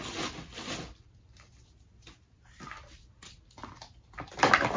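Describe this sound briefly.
Rustling and clatter of belongings being handled and dropped into a clear plastic storage bin, in three bouts.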